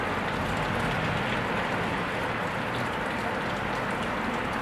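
Steady rain falling, an even hiss with the faint ticks of drops.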